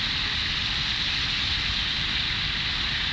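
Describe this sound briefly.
A small stream bubbling and flowing steadily: a continuous hiss of running water.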